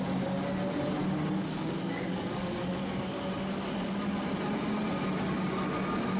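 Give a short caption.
Comeng suburban electric train pulling out of the station.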